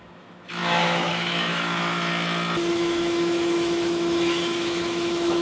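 Powermatic 180 thickness planer cutting oak, starting up loudly about half a second in. It runs first on its old straight-knife cutterhead, a choppier sound. About two and a half seconds in it changes to the LUX CUT III carbide-insert cutterhead, a steadier, more continuous hum around one clear tone.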